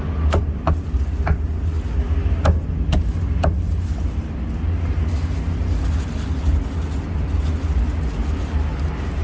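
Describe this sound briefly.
Meat cleaver chopping roast duck and crispy pork on a chopping block.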